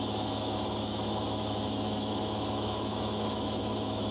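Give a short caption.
Steady drone of a 1993 Velocity S-FG's 180 hp piston engine and pusher propeller in flight, heard inside the cabin, holding one even pitch throughout.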